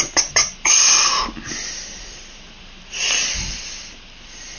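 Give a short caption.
Pen drawing short strokes on paper.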